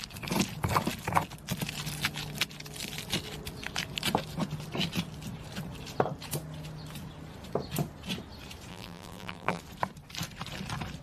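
Stone pestle pounding and grinding garlic cloves, salt and peppercorns in a volcanic-stone molcajete: irregular knocks and scrapes of stone on stone.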